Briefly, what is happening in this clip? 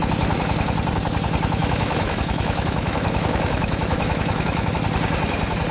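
Engine-driven sawmill circular saw ripping a long timber beam: a steady engine drone under the rasp of the blade cutting through wood.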